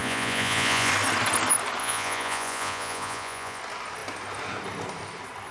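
OO gauge model train running past close by: the whirr of its motor and the rumble of its wheels on the track swell about half a second in, then fade slowly, with a sharp click just before one and a half seconds in.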